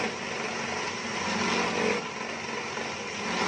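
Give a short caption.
Pillar drill press running and drilling into a tractor brake shoe.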